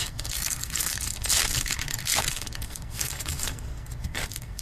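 A trading-card pack wrapper being torn open and crinkled by hand, a run of crackling rips with the two loudest about one and a half and two and a half seconds in, then quieter rustling.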